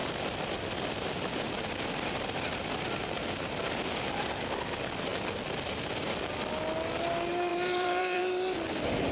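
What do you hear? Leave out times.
BMW M3 at racing speed heard from inside the cabin: loud, steady engine, wind and road noise.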